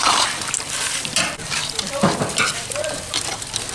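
Raw beef pieces being handled in a metal bowl and laid onto a barbecue grill grate: irregular short, soft clicks and slaps of meat and metal.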